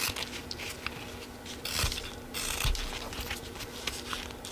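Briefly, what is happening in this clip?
Folding whittling knife taking short slicing cuts into a small wooden blank.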